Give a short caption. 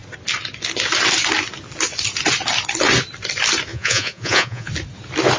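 Clear plastic packaging of boxed lawn suit sets crinkling as the packets are handled and laid down. It comes as irregular rustles.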